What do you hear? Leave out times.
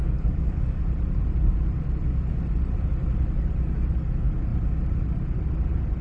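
Steady low rumble, even and unbroken, with no distinct events.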